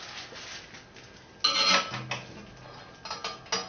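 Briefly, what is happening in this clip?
Small metal screws clinking and rattling as they are handled and set into a resin 3D printer's metal vat.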